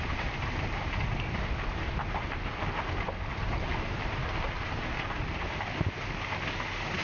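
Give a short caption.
Shuttle buggy driving along a garden path.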